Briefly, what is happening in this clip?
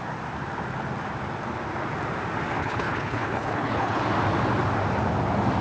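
Steady rush of passing motor vehicles.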